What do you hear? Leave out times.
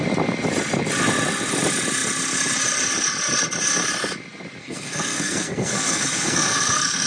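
Wood lathe turning a redwood blank while a hand-held turning chisel cuts into it.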